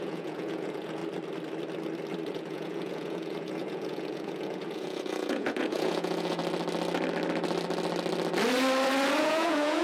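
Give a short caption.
A pair of nitrous-injected Pro Nitrous drag-racing motorcycles. Their engines are held at high revs through a tire-smoking burnout.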